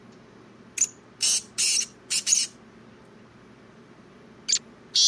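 Male black francolin calling: a phrase of about five scratchy, high-pitched notes about half a second in, and a second phrase starting near the end.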